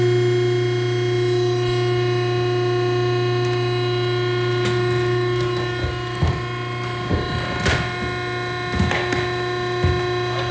Soundscapes > Indoors
recorded the baler with my iPhone again at work. Who knows, maybe I'll do a 6th.
baler, box, cardboard, crush, crushing, factory, industrial, machine, machiner, machinery, mechanical